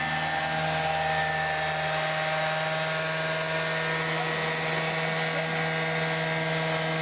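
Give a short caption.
Petrol engine, four-blade main rotor and Fenestron tail fan of a large radio-controlled scale Dauphin model helicopter in flight: a steady high mechanical whine over a low rotor drone.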